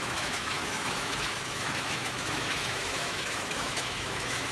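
Frozen granular beans pouring and rattling over the stainless steel feeders, buckets and chutes of a Yamato 14-head weigher: a steady patter of many small hard pellets striking metal, like rain on a metal surface.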